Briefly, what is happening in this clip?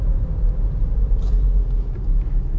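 Kia Optima SW estate with a 1.7-litre four-cylinder turbodiesel, driving and heard from inside the cabin: a steady low rumble of engine and road noise.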